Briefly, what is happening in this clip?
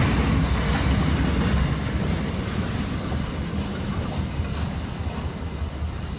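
Container freight train's wagons rolling past on the rails: a steady rumble with wheel clatter, slowly fading as the train draws away.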